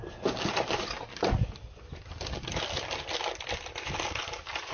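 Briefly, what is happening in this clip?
Packaging of a new ignition coil pack crinkling and rustling as it is unboxed, a cardboard box and its wrapping handled, with many small irregular clicks and crackles.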